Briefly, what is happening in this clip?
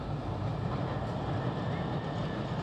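Amusement-park ride car running along its track: a steady loud rumble, with a few short high-pitched squeals over it.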